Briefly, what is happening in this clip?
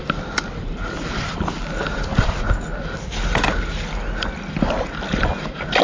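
A hooked pike thrashing and splashing at the water's surface as it is drawn into a landing net.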